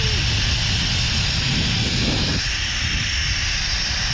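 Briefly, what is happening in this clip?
Zipline trolley pulleys running fast along a steel cable: a steady, slightly wavering high whine over heavy rushing-wind rumble.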